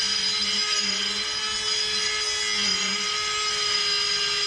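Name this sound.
rotary tool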